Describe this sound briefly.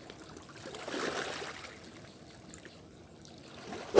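Fishing gear handled on a rocky seashore: a sharp knock, two clicks.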